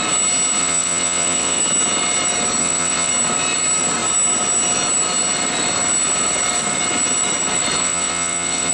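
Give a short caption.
Aérospatiale Gazelle helicopter's Turbomeca Astazou turboshaft running with a steady high-pitched turbine whine over the noise of the turning rotor.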